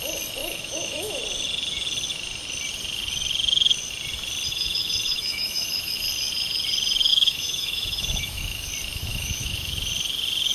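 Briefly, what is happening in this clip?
Crickets chirping in a steady, repeating night chorus.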